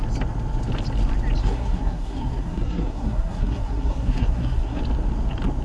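Inside a moving car on a wet road: steady low engine and tyre rumble with road noise.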